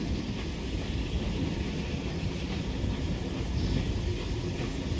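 Steam-hauled passenger train, NSW locomotives 3642 and 3526 double-heading up a steep bank, heard from a carriage window: a loud, steady rumble of the working locomotives and the carriage wheels on the rails.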